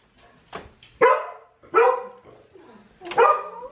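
A dog barking: about four short, sharp barks spread across a few seconds.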